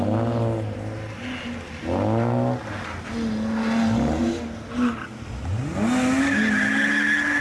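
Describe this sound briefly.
A racing car's engine revved hard and repeatedly.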